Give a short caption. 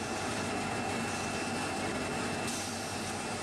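Automatic band saw toilet paper roll cutting machine running steadily.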